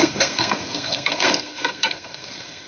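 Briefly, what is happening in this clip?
Black plastic CD loader mechanism of a CD player being handled and lifted by hand, giving a run of irregular clicks, knocks and rattles.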